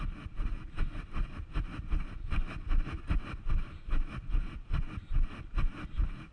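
Running footsteps, even thumps at about two to three strides a second that set in about half a second in, with wind rumbling on the microphone.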